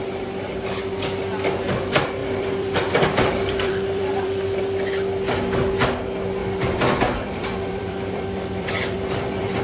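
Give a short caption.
Workshop machinery running with a steady hum, under irregular metal clanks and knocks as steel carriage bolts are handled and fed into a press die.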